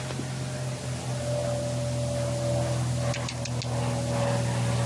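A steady machine hum with a constant pitch, broken a little past the middle by four quick sharp clicks in about half a second.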